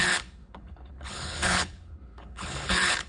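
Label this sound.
cordless drill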